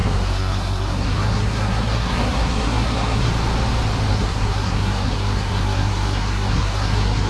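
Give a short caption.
Piston engine and propeller of a single-engine light aircraft droning steadily in flight, heard inside the cockpit.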